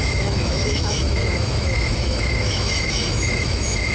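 Crickets chirping in an even rhythm, about two chirps a second, with fainter higher chirps above them and a low rumble underneath.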